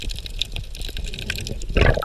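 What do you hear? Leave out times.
Underwater sound during spearfishing: a steady low, muffled rumble of moving water with scattered clicks and knocks from the diver's gear.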